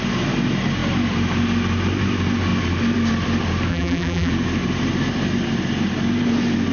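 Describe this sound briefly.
A motorcycle engine running steadily nearby.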